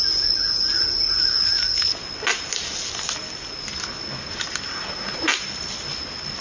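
Adhesive tape being pulled off the roll in several short sharp rips, the loudest about five seconds in, over a steady high insect drone.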